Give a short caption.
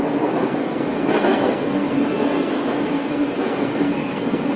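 BNSF freight train rolling past, its cars' steel wheels rumbling and clacking on the rails with a steady low hum underneath.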